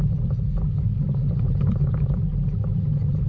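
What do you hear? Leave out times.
Volvo EC220 DL excavator's diesel engine running steadily.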